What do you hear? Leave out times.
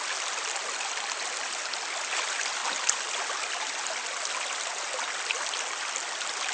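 Stream running: a steady, even rush of flowing water, with a few faint ticks.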